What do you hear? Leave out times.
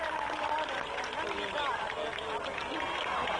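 Football stadium crowd: many voices talking and calling at once, with scattered claps.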